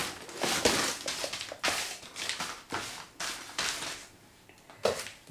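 Packaging and wrapped gift packets rustling and crinkling in irregular handling noises as they are rummaged through, dying down near the end.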